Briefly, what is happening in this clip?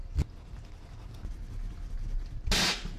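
Scrubbing and rubbing on a small filigree metal part, with a stiff brush and a scouring sponge, in irregular strokes.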